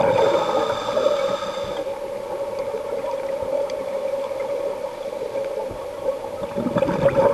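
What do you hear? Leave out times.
Scuba regulator breathing underwater.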